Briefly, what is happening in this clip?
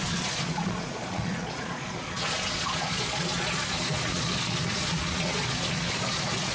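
Running water from a bathtub tap rinsing a dog standing in the tub.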